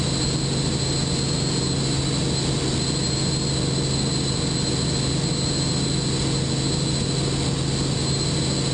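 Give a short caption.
Helicopter in steady forward flight heard from inside the cabin: an even, loud drone of engine and rotor with a constant low hum and a thin high whine above it.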